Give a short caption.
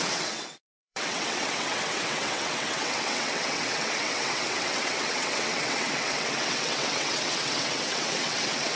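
Floodwater rushing and churning through an overflowing open storm drain, a steady rush of water.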